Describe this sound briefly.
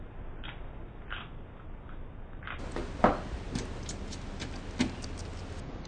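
Scattered light clicks and taps.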